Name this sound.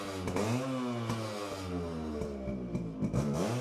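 motorcycle engine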